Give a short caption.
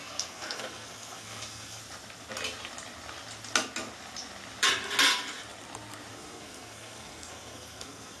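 Onion pakoras in gram-flour batter deep-frying in a kadai of hot oil, the oil bubbling and sizzling steadily.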